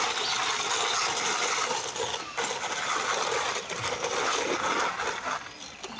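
Plastic toy trucks scraping and rattling as they are pushed over rough, gritty concrete, with many small clicks. It eases off about five and a half seconds in.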